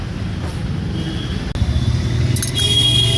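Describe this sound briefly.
Steady low rumble of road traffic.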